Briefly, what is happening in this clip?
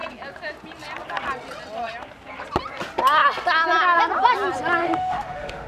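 Children's voices calling and chattering during an outdoor street football game, with several voices overlapping.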